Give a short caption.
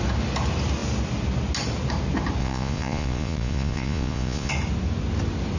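Socket wrench with an extension being worked on a bolt of a small petrol generator engine.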